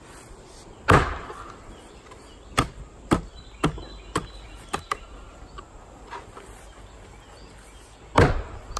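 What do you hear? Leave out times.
Small Wetterlings hand axe chopping wood. It lands two hard blows into a dead dogwood trunk.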